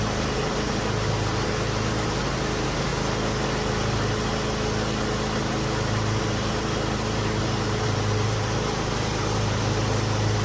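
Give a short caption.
John Deere X320 riding mower's 22 hp Kawasaki two-cylinder engine running, tested with a newly fitted deck belt.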